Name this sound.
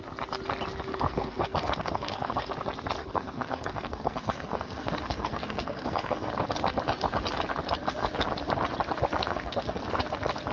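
boiling curry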